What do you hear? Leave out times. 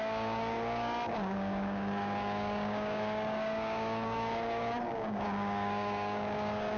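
Suzuki Swift GTi's four-cylinder engine under hard acceleration, heard loud from inside the stripped race-car cabin.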